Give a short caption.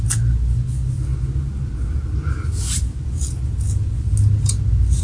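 Fine metal-toothed comb scratching along the scalp in bursts of quick, short strokes, lifting dandruff flakes from a dry scalp, over a low steady rumble.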